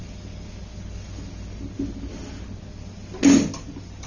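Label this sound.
sewing machine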